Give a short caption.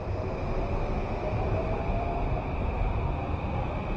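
Yamanote Line electric commuter train heard from inside the car as it pulls away and gathers speed: the motor whine climbs slowly in pitch over a steady rumble of wheels on track.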